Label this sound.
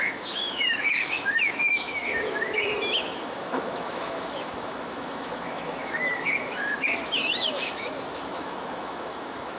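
songbird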